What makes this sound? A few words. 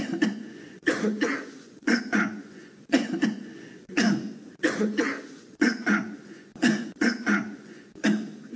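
cough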